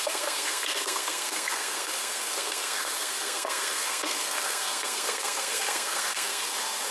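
Honeybees buzzing around open wooden hives, with several sharp knocks and clicks of hive parts being handled, the loudest a little under three and a half and four seconds in.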